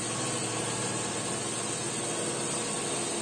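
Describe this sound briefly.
Logosol B751 Pro electric band sawmill running, its band blade sawing steadily lengthwise through a log at an even level.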